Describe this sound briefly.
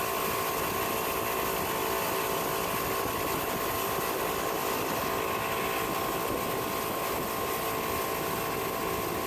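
Mercury outboard motor running steadily at towing speed, its pitch holding level throughout.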